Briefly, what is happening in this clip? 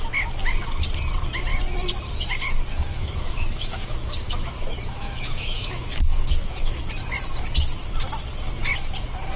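Wild bird calls over a steady low rumble.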